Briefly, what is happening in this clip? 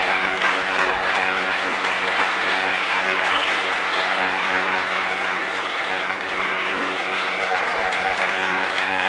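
Audience applauding steadily, with a few brief calls from the crowd.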